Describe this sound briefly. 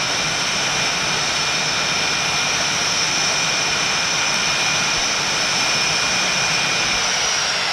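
Several F/A-18 Hornets' twin General Electric F404 jet engines idling on the ground, a steady high whine over a rushing roar.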